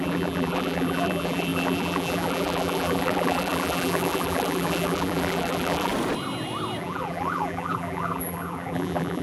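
Loud, dense traffic and engine noise from a motorcade. About two-thirds of the way in, an escort siren takes over, its pitch sweeping rapidly up and down about three times a second.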